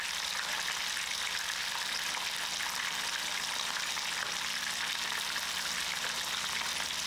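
Steady sizzling from food frying in pans on a gas stove, with stock pouring from a jug into the saucepan.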